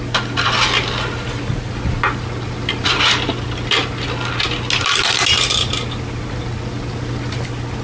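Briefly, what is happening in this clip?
Dry cat kibble rattling and clattering against the plastic levels of a Catit Senses 2.0 Food Tree as a cat paws at it, with pieces dropping onto the plastic tray.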